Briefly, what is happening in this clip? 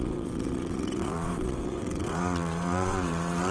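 Electric string trimmer with an edging wheel running while edging a lawn, its motor pitch rising and falling as the line bites into grass.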